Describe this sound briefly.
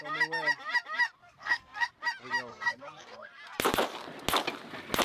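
Rapid goose honking as a flock comes in to the decoys.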